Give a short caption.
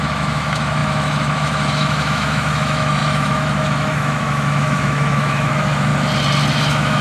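New Holland T7.270 tractor's six-cylinder diesel engine running steadily under load while pulling a reversible plough through the soil, growing louder as it comes closer.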